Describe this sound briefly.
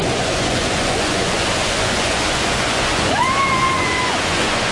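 Steady rush of water on a water-park raft slide.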